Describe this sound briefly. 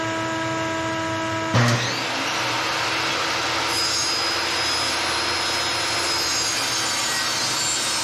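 A few knocks as the board is set against the fence.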